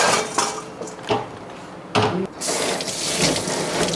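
Soup splashing and dripping in a bowl as chopsticks stir it and lift kimchi out: a few short splashes, then a longer stretch of sloshing in the second half.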